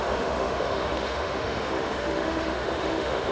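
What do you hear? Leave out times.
Cessna 172's single propeller engine running steadily at takeoff power as the aircraft rolls down the runway on its takeoff run.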